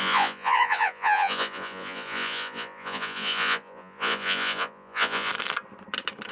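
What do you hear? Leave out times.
Hand work on a car's fuel pump top plate and its plastic wiring connector.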